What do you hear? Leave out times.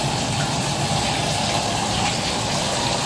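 Steady rushing background noise like running water, with no distinct events.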